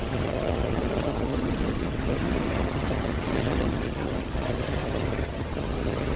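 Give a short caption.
Strong wind buffeting the microphone with a heavy low rumble, over rough surf.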